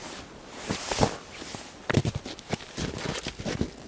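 Footsteps crunching through snow, with rustling against brush as a person walks up and steps in: a longer scuffing swell just after a second in, then a run of short, uneven crunches.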